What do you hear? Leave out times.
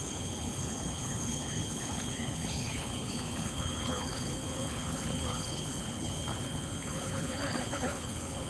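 Buff-necked woodpecker drumming.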